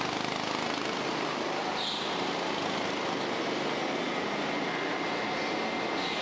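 Go-kart engines running steadily as karts lap an indoor track, one kart coming round the corner and passing about midway.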